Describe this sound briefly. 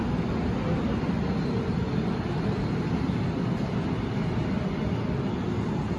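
Korail 311000-series electric commuter train running into a station platform and slowing, a dense steady rumble of wheels and running gear that eases gradually.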